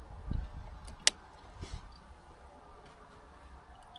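A few light clicks and a soft knock from a USB cable and its USB-A plug being handled and fitted at a socket under a van's dashboard; the sharpest click comes a little over a second in.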